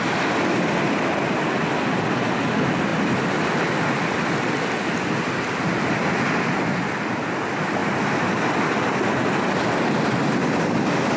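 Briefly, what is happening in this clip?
Ocean surf breaking and washing up on a sandy beach.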